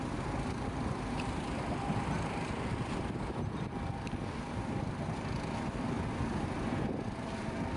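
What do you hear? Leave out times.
A steady engine drone with a faint steady whine, over the rush of a fire hose stream spraying onto a burning boat.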